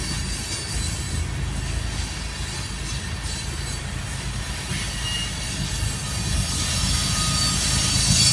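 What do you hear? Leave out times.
A freight train of tank cars rolling past close by, a steady rumble of steel wheels on the rails.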